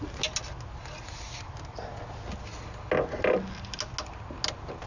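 Light clicks and knocks of an intake manifold being handled and positioned by hand above the engine, with a cluster of louder taps about three seconds in and a few scattered ticks after.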